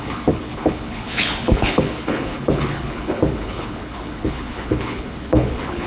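Marker writing on a whiteboard: irregular taps and short strokes of the felt tip on the board, several a second, the strongest about two seconds in and near the end.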